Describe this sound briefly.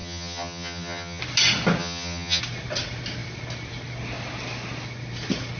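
Young blue-and-gold macaw scrambling and flapping on a low metal perch bar.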